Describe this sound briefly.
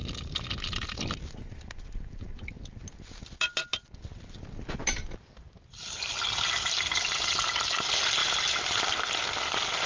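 Ghee heating in an aluminium pot over a wood fire: a low rumble with scattered crackles and clicks.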